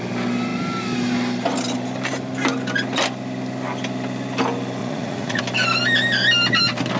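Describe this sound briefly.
Mini excavator's engine running steadily while its bucket digs into soil, with scattered knocks and scrapes of the bucket and earth.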